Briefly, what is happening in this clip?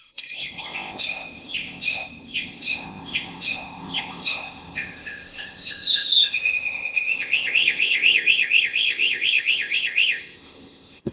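Samyong songbird singing loudly. Sharp chirps and whistled notes give way to falling notes that run into a long, fast buzzing trill.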